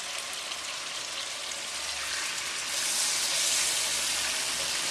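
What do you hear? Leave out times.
Marinated pork loin steaks frying in a pan over medium heat, sizzling steadily in the fat rendered out of the pork.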